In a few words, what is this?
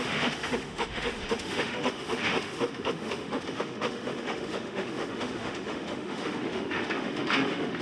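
steam train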